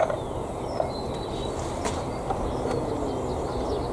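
Steady outdoor background hiss with faint bird chirps, and about three light clicks as a washer and wing nut are fitted onto a metal two-tier planter.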